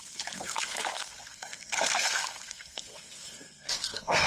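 Pond water splashing and sloshing in a few short bursts as a hand lets a largemouth bass back into the water.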